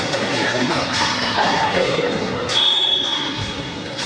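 Gym basketball game sounds: a ball dribbling on the hardwood under crowd voices, then a single steady, high referee's whistle blast about three quarters of the way through, stopping play for a foul.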